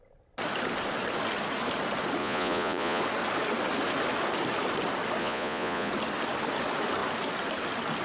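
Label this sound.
stream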